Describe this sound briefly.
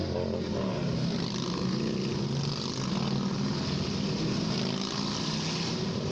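A motorcycle convoy riding past one bike after another, a continuous mass of engines, heard from inside a road tunnel.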